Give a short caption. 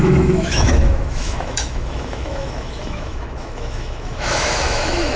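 Tobu 10030 series train equipment heard from inside the car: a rushing air hiss.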